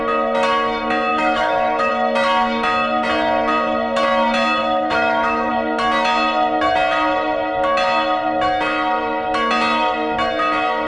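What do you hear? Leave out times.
Full peal of three swinging church bells, heard close up in the belfry. Their clappers strike in a dense, overlapping stream over steady low humming tones that ring on without a break.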